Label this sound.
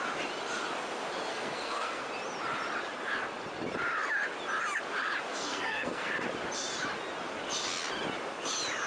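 gulls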